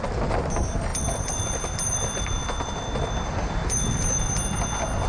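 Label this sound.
bicycle bell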